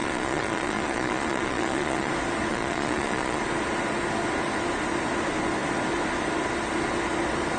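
Steady whir of cooling fans and ventilation: an even hiss with a low hum under it.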